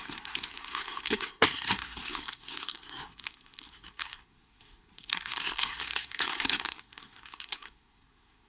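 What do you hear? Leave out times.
Plastic bags of LEGO Technic parts crinkling and rustling as they are handled in their cardboard box.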